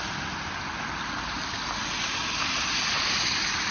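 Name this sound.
flood water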